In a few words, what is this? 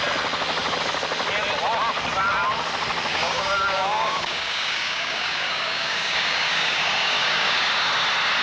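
aircraft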